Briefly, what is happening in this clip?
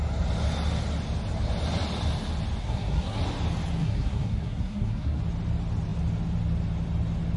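Scania R tractor unit's diesel engine idling steadily.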